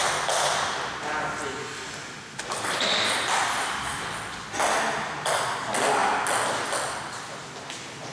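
Table tennis ball clicking off paddles, table and floor: about six sharp, irregularly spaced clicks, each ringing on in a large, echoing hall.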